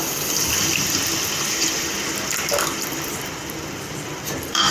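Tamarind water being poured into a pan of thick masala paste: a steady splashing pour, with a sharp knock near the end.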